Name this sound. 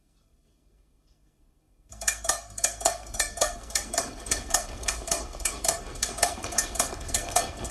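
clicking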